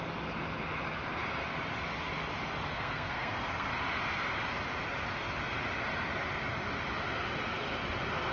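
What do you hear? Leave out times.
Jet engines of a Boeing twin-jet airliner running steadily as it touches down and rolls out along the runway.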